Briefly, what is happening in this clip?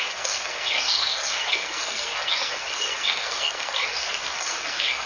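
A small stream running steadily over rocks.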